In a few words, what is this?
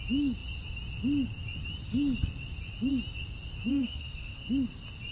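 owl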